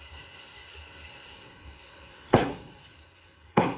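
Knife chopping through eel onto a thick wooden chopping block: two sharp chops a little over a second apart in the second half.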